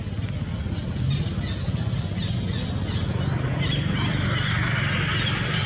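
High, rapid chirping animal calls from about half a second in, giving way to a hissing, rasping drone near the end, over a steady low hum.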